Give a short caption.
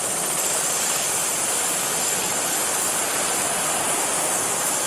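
Sikorsky VH-3D Sea King helicopter (Marine One) running on the ground with its rotor turning.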